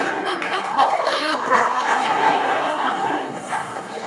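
A dog whining and yipping in high, drawn-out cries that fall in pitch.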